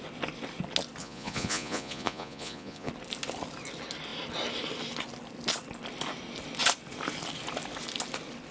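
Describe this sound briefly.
Close-miked biting and chewing of crisp-battered fried chicken: a steady run of small crackles from the crust, broken by a few sharper crunches.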